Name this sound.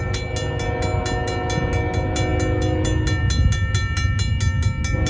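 crossing bell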